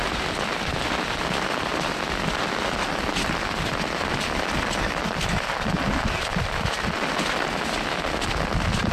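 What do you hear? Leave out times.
Steady rain pattering on an umbrella held overhead, a dense stream of fine drop ticks.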